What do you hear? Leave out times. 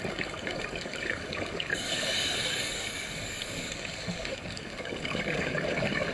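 Scuba diving underwater: a diver breathing through a regulator, heard through the camera housing.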